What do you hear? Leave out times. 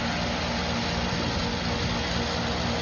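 Remote-controlled laser screed's engine running steadily as the screed head strikes off wet concrete.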